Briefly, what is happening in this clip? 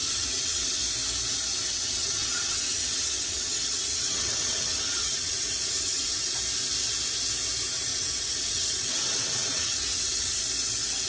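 Lampworking bench torch flame hissing steadily, with a few faint short squeaks now and then.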